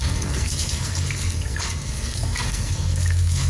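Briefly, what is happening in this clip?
A hand swishing and stirring water in a large aluminium pot, mixing salt and lime pieces into it, with small splashes throughout.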